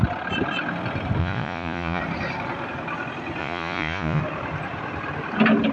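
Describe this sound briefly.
Russian-made tractor engine running under a front-loader carrying broken bricks, with scattered knocks.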